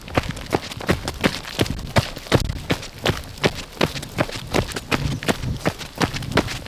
Sound effects > Human sounds and actions
A person running on gravel with birds chirping in the background.
birds, nature, park, run, running